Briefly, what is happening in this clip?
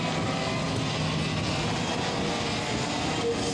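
Several racing kart engines running at speed on a circuit, loud and continuous, their pitch rising and falling as the karts accelerate and lift off through the corners.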